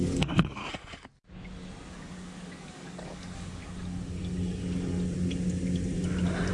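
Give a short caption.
A steady low mechanical hum with a couple of held low tones.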